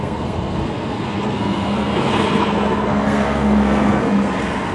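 A motor vehicle driving past, its engine hum and road noise swelling to a peak about four seconds in and then fading.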